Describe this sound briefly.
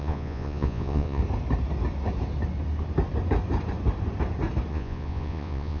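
An articulated low-floor Hiroden street tram rolling past, its low running rumble overlaid with a quick run of wheel clacks as it crosses the rail junction. Road traffic runs beneath it.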